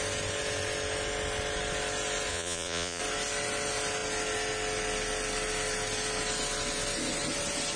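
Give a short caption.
Pressure washer running, with a steady hum and the hiss of its water jet spraying over a car's bodywork and wheel.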